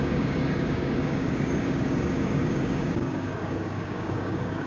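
Steady drone of running machinery with a low hum: engine-room background noise.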